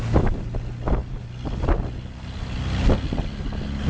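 Longtail boat's engine running steadily under rushing wind and water, with several sharp knocks as the hull meets the waves.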